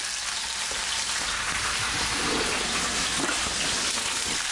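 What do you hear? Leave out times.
Grouper fillets sizzling as they are laid into hot olive oil in a stainless steel pan.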